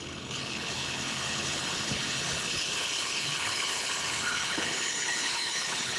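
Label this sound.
angle grinder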